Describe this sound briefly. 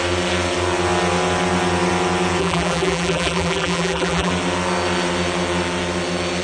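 10-litre four-rotor agricultural sprayer drone hovering close by, its propellers giving a steady whirring hum with several pitched tones.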